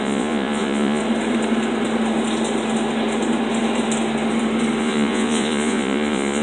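Steady hum with a constant low drone and an even noise under it, from a running fan or appliance motor.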